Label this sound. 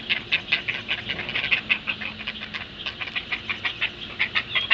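heron chicks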